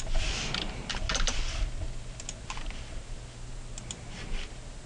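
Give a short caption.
Computer keyboard typing and mouse clicks: a few short key taps and button clicks in irregular clusters, as a number is typed into a form box and the mouse is clicked.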